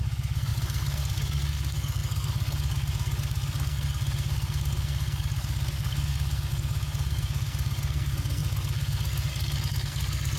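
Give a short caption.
Triumph 5TA Speed Twin's 490 cc parallel-twin engine idling steadily.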